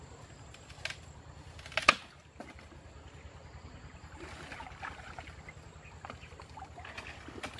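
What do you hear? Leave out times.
Water splashing and sloshing in irregular bursts as a person wades through a slow river.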